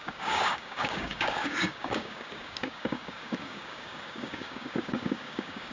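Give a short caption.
Knocks, clinks and rubbing of parts being handled while an old rotary welding table is dismantled.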